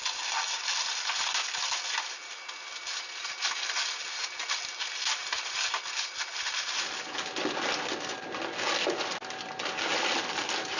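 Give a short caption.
Gift-wrapping paper crinkling and crackling as a small present is unwrapped by hand, a dense run of sharp crackles.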